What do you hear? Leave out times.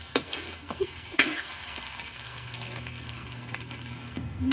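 A metal spatula stirs bitter melon and egg frying in a steel wok: a steady sizzle with sharp scrapes and clinks against the pan.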